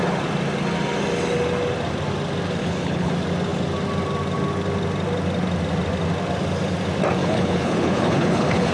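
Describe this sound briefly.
Engine of a skid-steer loader running steadily as it pushes snow with a wide plow blade, with a few sharp clanks and scrapes.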